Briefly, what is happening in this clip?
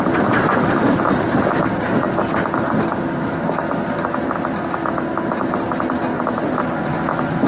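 A JR 115 series electric train running at speed, heard from inside the carriage: a dense, uneven rattle of wheel and body clicks over a steady running hum.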